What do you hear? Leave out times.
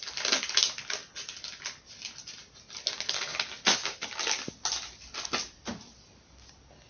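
Crinkling and rustling of a baby-wipe packet and a disposable diaper being handled.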